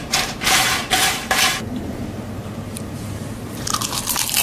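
Crispy potato wedges crunching as a knife cuts through their crust: several loud crunches in the first two seconds, then a quick crackly run near the end.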